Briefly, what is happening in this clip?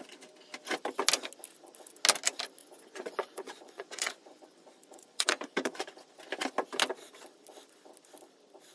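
Irregular metallic clinks and knocks of scrap brass-and-copper TXV parts and hand pliers being handled and worked on a wooden bench, with small rattles between.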